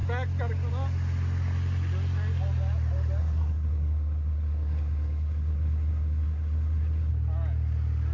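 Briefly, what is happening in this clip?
Jeep engine running under load during a mud recovery on a tow strap, a steady low drone whose pitch shifts a few times as the revs change.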